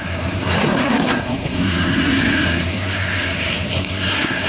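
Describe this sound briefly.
Skis sliding and scraping over snow as skiers pass.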